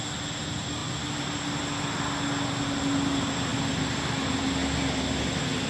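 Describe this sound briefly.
Steady high-pitched insect drone.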